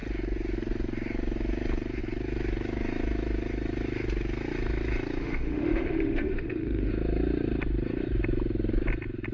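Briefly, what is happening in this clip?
A motorcycle engine running steadily while riding.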